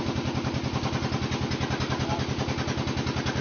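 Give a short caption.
A small engine idling steadily.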